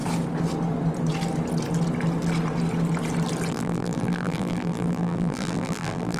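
Milk pouring from a measuring cup onto chopped vegetables in a crock pot: a steady trickle with small splashes and patters.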